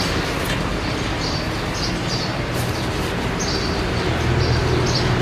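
Small birds chirping in short repeated calls over a steady low hum and background noise, with a couple of faint clicks.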